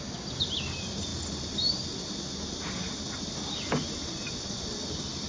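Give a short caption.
Small birds chirping and twittering in short repeated calls over a steady high-pitched background hiss, with noodles being slurped up close.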